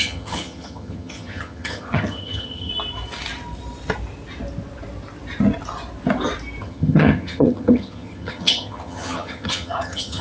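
Eating and drinking at a table: chewing and sipping, with clinks and knocks of clay chai cups and plates. The loudest knock comes about seven seconds in, followed by a few smaller ones.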